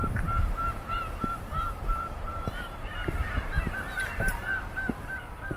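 Gulls calling: a long run of short, evenly spaced calls, about four a second, with more calls at a slightly higher pitch joining about halfway through, over a low steady rumble.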